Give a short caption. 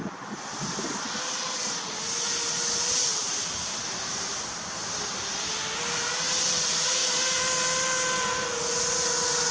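Battery-powered RC hovercraft's electric fans whining as it drives, the pitch wavering and dipping briefly with the throttle, over a rushing hiss.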